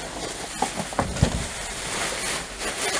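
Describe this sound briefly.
Clear plastic bag crinkling and rustling as gloved hands rummage through it, with a few knocks of items and cardboard shifting.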